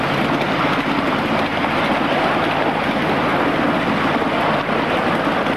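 Steady rushing rumble of a ride-on miniature railway train rolling along its narrow-gauge track.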